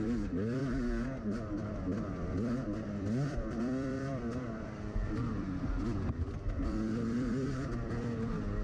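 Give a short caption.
Yamaha YZ250 two-stroke dirt bike engine under hard riding on a rough track, its pitch rising and falling again and again as the throttle is worked and gears are changed.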